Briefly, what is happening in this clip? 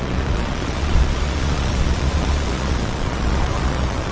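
Ocean surf breaking on a rocky lava shoreline: a steady wash of noise that swells several times as larger waves come in.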